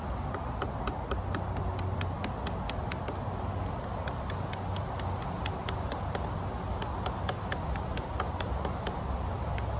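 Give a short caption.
Green nettle stem being worked by hand against a wooden log.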